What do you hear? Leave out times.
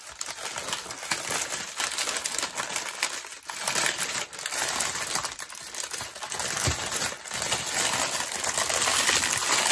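Clear plastic packaging crinkling and crackling as a bundle of small packets of diamond painting drills is folded up and pressed into a plastic bag, the little drills rattling and clicking inside their packets.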